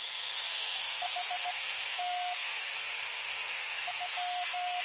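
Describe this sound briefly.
Morse code on a 2-metre radio.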